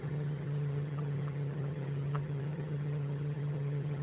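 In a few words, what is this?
hum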